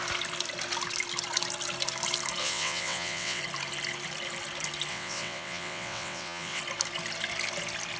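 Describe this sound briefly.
Water swirling and splashing in a blue bowl gold concentrator as muddy ore slurry is worked in by hand, over a faint steady hum.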